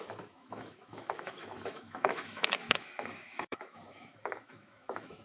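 Footsteps on a wooden boardwalk staircase: an uneven series of knocks on the wooden planks, roughly two a second, sharpest around the middle.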